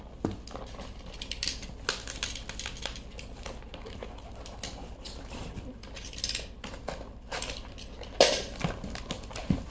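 A box of items being handled and unpacked: irregular rustling of packaging with light knocks and clatter of objects, and one louder knock near the end.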